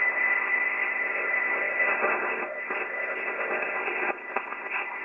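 Amateur radio receiver tuned to an open frequency: a steady hiss of band noise with a thin, steady high whistle of a carrier running through it.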